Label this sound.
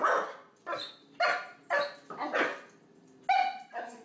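dog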